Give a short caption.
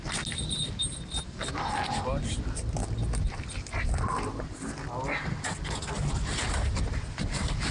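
Splashing and handling noise as a large wels catfish is hauled by hand out of shallow water onto a grassy bank, with many short knocks and rustles over a steady low rumble. Muffled voices come and go.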